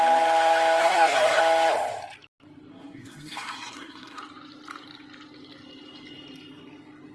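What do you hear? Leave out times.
Corded electric blender churning curd and water into lassi in a steel pot.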